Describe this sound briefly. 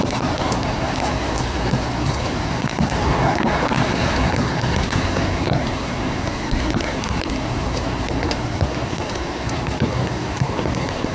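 Raindrops dripping irregularly onto nearby leaves and surfaces.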